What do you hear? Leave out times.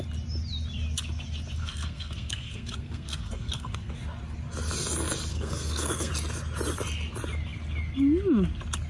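A person eating noodle soup with chopsticks: slurping and chewing.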